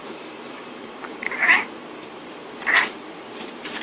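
Domestic cat meowing: three short, high meows, about a second apart.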